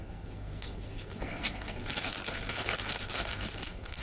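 Packaging crinkling and rustling as it is handled, starting about two seconds in, after a single small click about a second in.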